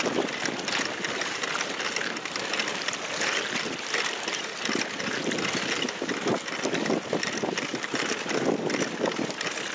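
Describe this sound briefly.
Choppy water lapping and splashing against a small inflatable boat, with wind noise and a continual run of clicks and creaks from the boat's pedal-drive mechanism.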